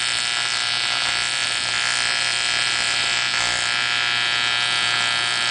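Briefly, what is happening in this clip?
AC TIG welding arc on an aluminium Harley twin cam cylinder head.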